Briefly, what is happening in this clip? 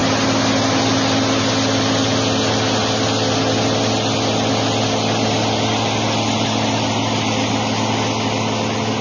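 Tractor engines working under load push sand, a rough, noisy sound.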